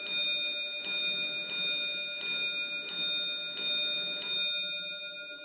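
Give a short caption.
A William Bird of Seagrave thirty-hour longcase clock, made around 1760, striking eleven on its bell.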